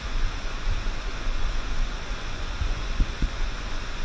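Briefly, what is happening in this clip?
Steady rushing noise of the canyon stream, with a few low thumps on the microphone.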